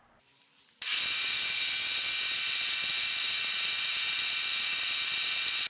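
Milling machine spindle motor running at speed, spinning an edge finder: a loud, steady, high-pitched whir and hiss that comes on suddenly about a second in and shifts in tone near the end.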